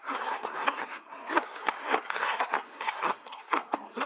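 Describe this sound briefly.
Crunching and chewing of frozen purple block ice coated in milk powder, picked up close by a lapel microphone.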